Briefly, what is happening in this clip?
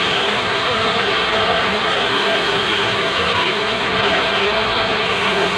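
Sawmill band saw running steadily and ripping planks from a pulai log: a continuous machine noise with two steady held tones.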